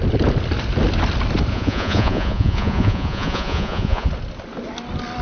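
Wind rushing over the microphone and the rattle of a mountain bike riding down a dirt singletrack, with frequent small knocks and clicks from the bike over the rough ground.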